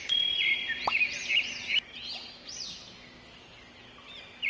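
Many small birds chirping at once: overlapping short, high chirps, loudest in the first two seconds and picking up again near the end. One sharp click about a second in.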